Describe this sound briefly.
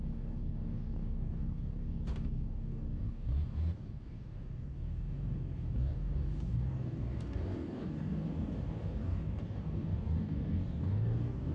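Toyota FJ Cruiser's 4.0-litre V6 engine working at low speed over rough off-road ground, the revs rising and falling with the throttle.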